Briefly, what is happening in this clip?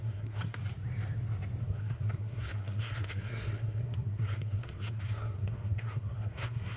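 Paper and lace trim rustling and scraping in irregular bursts as the trim is pulled through punched holes in a cardstock gift bag, over a steady low hum.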